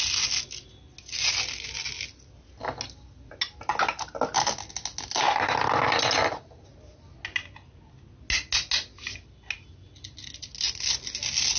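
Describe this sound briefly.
Hook-and-loop (Velcro) strips on the halves of a plastic toy corn cob being pulled apart and pressed back together: a series of short ripping sounds.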